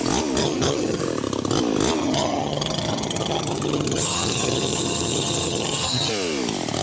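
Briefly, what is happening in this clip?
Anbull 52cc two-stroke gas chainsaw running at high revs as it cuts into the base of an ash trunk, the engine sagging briefly under load and picking up again.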